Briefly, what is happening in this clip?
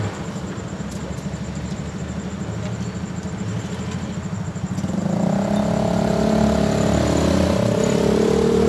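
Street traffic engine noise.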